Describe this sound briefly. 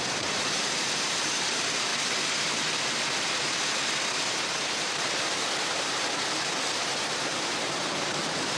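Steady noise of fish-processing machinery running.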